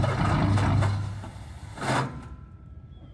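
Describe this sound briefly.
Ford 7.3 Powerstroke turbodiesel V8 cranking hard and stumbling in uneven pulses on a cold start at about 8°F, with a starter the owner says is going out.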